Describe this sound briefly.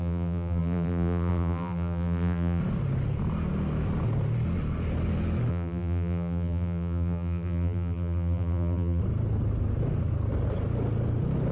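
Motorcycle engine running steadily while riding along a rough gravel road, heard from the rider's own bike, with a loud rumbling low band that wavers a little throughout.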